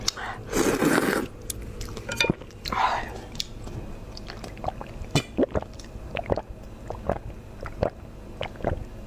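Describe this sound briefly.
Glass noodles being slurped from a bowl of spicy broth, heard close to a clip-on microphone: several long wet slurps, with many short wet chewing clicks between them.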